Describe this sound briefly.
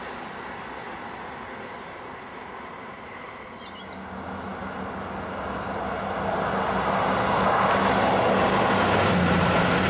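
A train passes beneath and runs away down the line.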